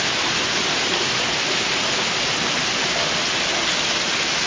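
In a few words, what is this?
rain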